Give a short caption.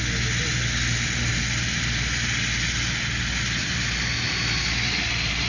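Electric ducted-fan model jet (a 105 mm EDF L-39) in flight.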